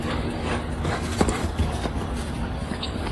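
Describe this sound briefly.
Two German shepherds playing rough: scuffling and scattered thumps as they run and wrestle on grass, with a few short sharp knocks.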